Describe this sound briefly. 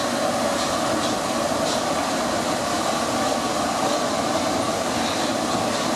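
Paris Métro MP73 rubber-tyred train running steadily through a tunnel: a loud, even running noise with faint clicks now and then.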